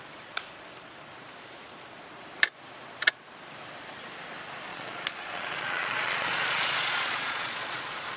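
A vehicle passing: a rush of noise swells from about halfway through and fades near the end, over a steady background hiss. A few short sharp clicks sound through it.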